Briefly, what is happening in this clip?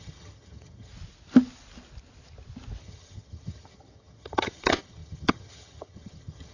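Rustling and footsteps in dry grass, broken by several sharp knocks and clicks.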